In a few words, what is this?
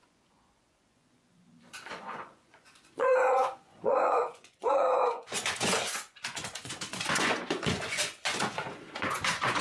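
dog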